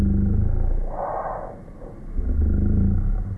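Slowed-down slow-motion audio: two deep, drawn-out growl-like tones, about a second each, one at the start and one about two and a half seconds in, with a brief hiss between them.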